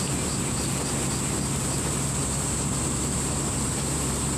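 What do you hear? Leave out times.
Steady high-pitched insect chorus from the grass, like crickets, with a faint low steady hum underneath.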